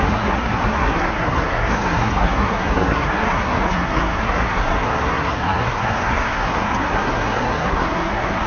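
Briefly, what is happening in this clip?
Steady traffic noise from a multi-lane freeway: the continuous rush of tyres and engines from many cars passing below, with a single car going by close on the road at times.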